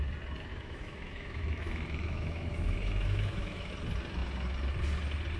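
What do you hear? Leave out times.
Outdoor urban street ambience: a low, uneven rumble with a steady background hiss.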